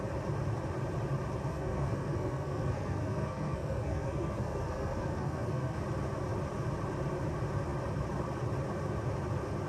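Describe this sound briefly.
Steady rush of creek water pouring over a small waterfall, an even, unchanging noise.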